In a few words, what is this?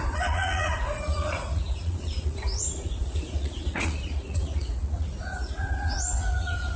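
rooster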